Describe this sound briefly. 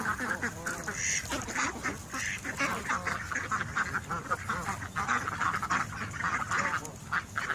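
A flock of ducks and geese quacking and honking over one another without a break, a busy clamour of birds crowding in to be fed bread.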